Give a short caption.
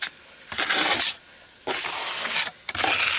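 Steel trowel scraping and smoothing wet concrete patch mix on a concrete slab, in a series of short strokes with brief pauses between them.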